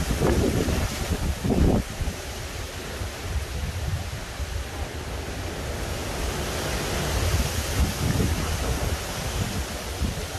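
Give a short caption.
Gusty wind from Hurricane Ian rushing through the trees.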